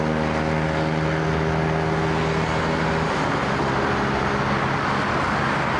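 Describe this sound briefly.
Boeing 747 airliner's jet engines running as it rolls slowly along the runway, a steady rushing noise that grows louder.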